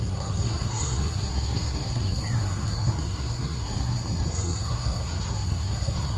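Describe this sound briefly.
Forest ambience: a steady, high-pitched drone of insects under a constant low rumble.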